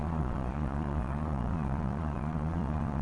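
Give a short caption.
Steady low rumble of a distant vehicle engine.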